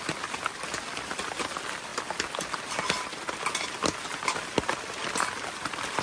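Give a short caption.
Rain falling steadily, with many separate sharp drop hits scattered through the steady hiss.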